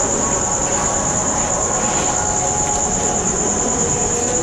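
Crickets trilling steadily in one continuous high-pitched chorus.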